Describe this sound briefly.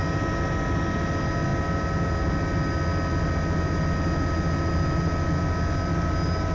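Helicopter in flight: steady engine and rotor noise with a constant high whine.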